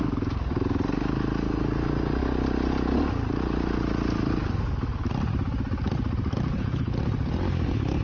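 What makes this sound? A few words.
motorcycle engine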